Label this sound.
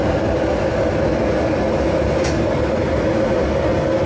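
machine hum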